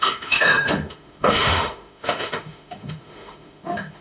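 Barbell and iron weight plates clinking and knocking as the bar is handled: a sharp metallic clink with a brief ring about half a second in, a short noisy rush, then a few faint knocks.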